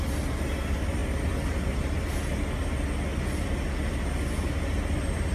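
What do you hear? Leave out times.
Vehicle engines idling in a stalled traffic queue, a steady low rumble.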